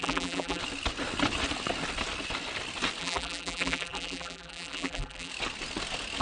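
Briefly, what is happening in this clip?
Yeti SB140 full-suspension mountain bike rattling and clattering over a rocky trail, with tyres knocking on rock and many small rapid clicks from the bike's drivetrain and frame.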